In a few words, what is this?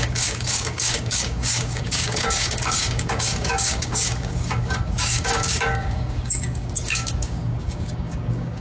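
ratchet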